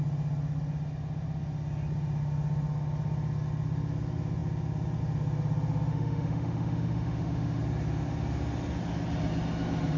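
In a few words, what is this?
diesel locomotive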